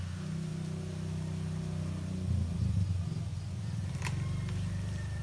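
An engine running steadily with a low hum, with one sharp click about three and a half seconds in.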